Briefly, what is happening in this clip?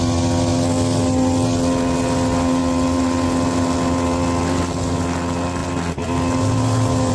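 Two-stroke petrol brush cutter running steadily at high revs as its line head cuts long dry grass.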